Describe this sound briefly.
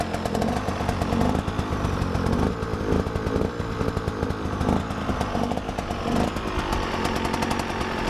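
A 2008 KTM EXC 125 two-stroke engine with a motocross crankshaft being kick-started for its first start.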